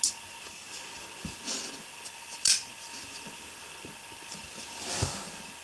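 CRKT Persian frame-lock folding knife: the blade is flung open and snaps into its lock with one sharp metallic click about halfway in. A smaller click comes near the start, with faint handling noises around it.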